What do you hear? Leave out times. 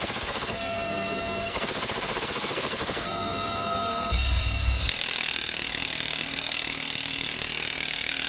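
Helicopter door guns firing over steady rotor and cabin noise.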